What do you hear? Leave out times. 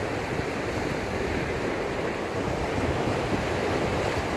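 Choppy sea surf washing steadily against a rocky shore, a continuous rushing wash with no distinct breaks.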